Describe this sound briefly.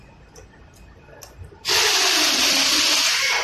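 Light clicks of wire connectors being handled in a scooter's wiring harness.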